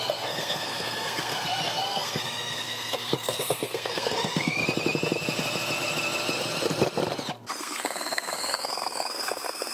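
Cordless mixer drill on first speed, its paddle churning stiff, gritty mortar under heavy load: a high motor whine that wavers and then rises about halfway through, over rapid clicking of the mix against the paddle and tub. The whine cuts out briefly near the end, then carries on at a steadier pitch.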